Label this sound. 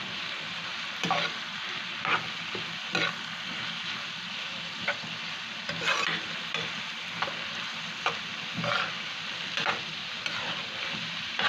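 frying pan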